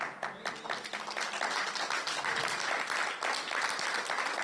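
Congregation applauding: many hands clapping together, starting suddenly and keeping on steadily.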